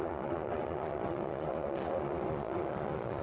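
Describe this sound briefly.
Bakerloo line 1972 stock Tube train running through a tunnel, heard from inside the carriage: a steady, loud rolling roar with a droning hum.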